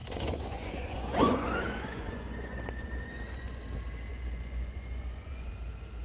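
Brushless electric motor of a Maverick Quantum MT Flux RC monster truck whining at speed as it passes close by. It is loudest about a second in, with the pitch dropping as it goes past, then it carries on as a quieter steady whine while the truck runs away down the road on a 2S battery.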